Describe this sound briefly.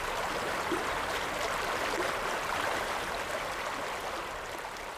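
Shallow creek water running over a rocky riffle.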